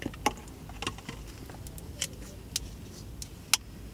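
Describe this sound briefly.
Scattered sharp clicks and light rattles of small objects being handled, about ten of them.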